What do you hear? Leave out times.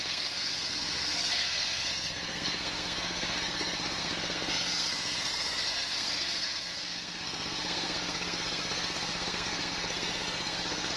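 A stationary diesel engine running steadily, belt-driving a large circular sawmill blade as it rips a wadang log lengthwise into rafter stock. The sound holds steady, with a few brief dips in loudness.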